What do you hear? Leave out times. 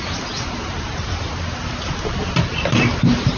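A kitchen knife set down on a wooden table.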